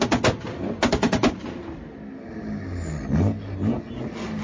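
Audi A4's exhaust backfiring in rapid machine-gun-like volleys: two quick strings of bangs, each about half a second long, a second apart, then a few single pops over the revving engine in the second half.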